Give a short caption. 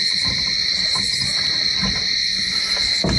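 Steady high-pitched chorus of night insects such as crickets, with a few dull low knocks.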